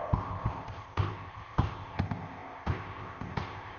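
Basketball being dribbled on a hardwood gym floor, a bounce roughly every half second, each one echoing in the hall.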